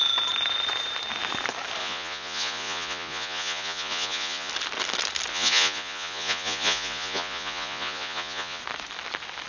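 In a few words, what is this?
rain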